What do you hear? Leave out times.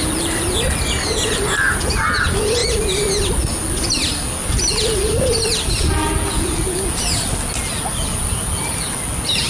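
Lakeside ambience: birds chirping and calling over a steady rush of wind and water.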